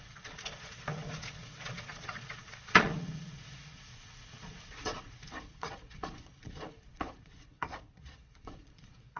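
Wooden spatula stirring vegetables and fries in a wok, with scraping and clicking against the pan over a faint sizzle that fades away, the heat having just been turned off. One louder knock about two and a half seconds in.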